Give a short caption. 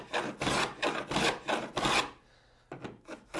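Wooden moving fillister plane cutting a rabbet along a board.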